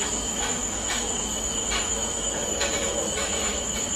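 Crickets: a steady, faint, high-pitched trill with short chirps over it at irregular intervals.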